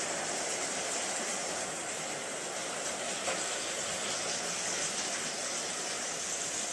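Steady rain falling on a tiled porch and concrete yard: a dense, even hiss.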